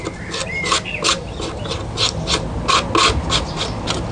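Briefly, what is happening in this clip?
Light scraping and irregular clicks of a small spatula spreading glue along the model's fuselage formers, with birds chirping in the background.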